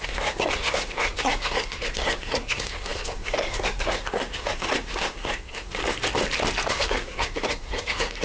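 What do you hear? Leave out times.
A liquid cocktail with no ice being shaken in a clear plastic cup with a snap-on pink lid: fast, irregular sloshing with dense plastic clicks and crinkles.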